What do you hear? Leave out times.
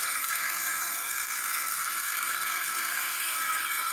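Einhell TE-CS 18/165-1 Li cordless circular saw running and cutting through a board.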